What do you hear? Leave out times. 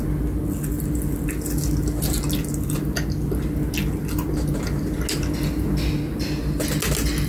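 Close-up chewing and biting of fried chicken, its skin charred from frying: soft, scattered crunches and mouth clicks over a steady low hum.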